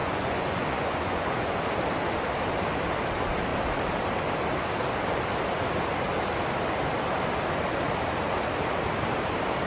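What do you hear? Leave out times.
River water rushing over rocks in small rapids, a steady, unbroken rush.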